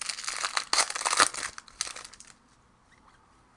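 Foil trading-card pack being torn open and crinkled by hand: a run of crisp crackles for about two and a half seconds, then dying away to faint handling.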